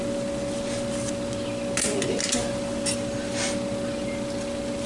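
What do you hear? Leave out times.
A steady low hum.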